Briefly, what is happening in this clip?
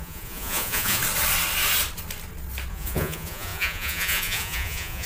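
Newborn kittens mewing.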